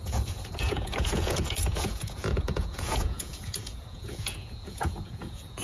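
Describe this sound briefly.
Irregular small clicks, taps and rattles of hands working the metal lumbar-support cable and wire seat-back frame of a Honda Pilot front seat.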